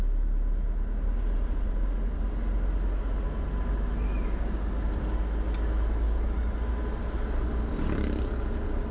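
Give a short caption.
Steady low rumble of a vehicle's engine and tyre noise while driving, heard from inside the cabin.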